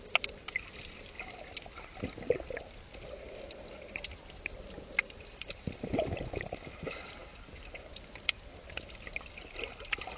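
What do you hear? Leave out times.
Underwater sound picked up by a snorkeler's submerged camera.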